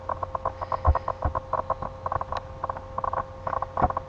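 A computer mouse being worked: a rapid, irregular run of faint small clicks, several a second.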